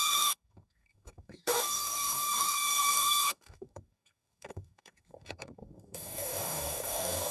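DeWalt cordless drill running in two short bursts of a steady high whine, with a few small clicks between them. About five and a half seconds in, a stepped drill bit starts cutting through a thin metal bracket: a rougher, noisier whir over a low hum.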